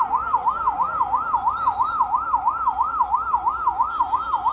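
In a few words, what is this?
siren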